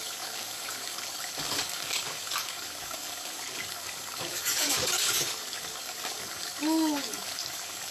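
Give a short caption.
Meat curry bubbling and sizzling in a pot on a gas hob, a steady hiss.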